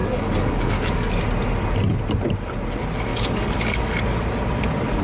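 Steady low idling rumble inside a car's cabin, with small clicks and rustles of someone rummaging in the back seat, and a brief louder sound about two seconds in.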